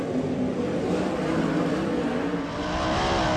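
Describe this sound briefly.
Winged sprint cars racing on a dirt oval, their engines heard from across the track, rising and falling in pitch.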